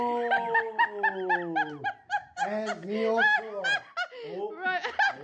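A woman laughing hard: a long drawn-out high laugh, then a run of short laughing bursts, and another long one near the end.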